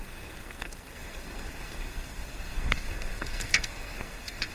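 Water dripping and a few light taps as a pike is lifted by hand out of the water into a wooden boat, over a faint steady hiss. The taps are scattered and come mostly in the second half.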